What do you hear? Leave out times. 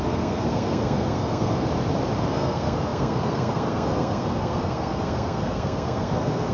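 Steady rush of wind over the microphone of a camera riding on a moving motorcycle, mixed with the bike's running and tyre noise at road speed.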